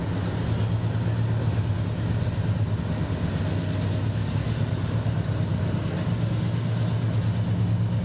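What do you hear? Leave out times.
Freight train passing: the diesel engines of GE C40-9W locomotives running with a steady low drone, over the noise of wheels rolling on the rails.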